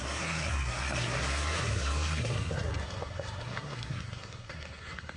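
Suzuki Van Van 125's single-cylinder four-stroke engine running at low revs as the motorcycle picks its way down a steep, rocky trail and passes close by. It grows louder, then eases off after about three seconds as the bike moves away, with scattered sharp clicks from stones under the tyres.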